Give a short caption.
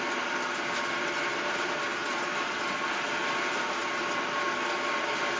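Yanmar YT333 diesel tractor driving at a steady speed, heard from inside its cab: an even engine drone with a steady high whine over it.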